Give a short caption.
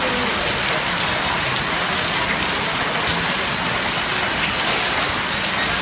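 Steady rain falling on a wet street, an even, unbroken hiss.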